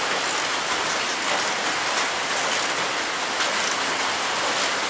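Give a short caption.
Steady, even rushing hiss with faint scattered ticks.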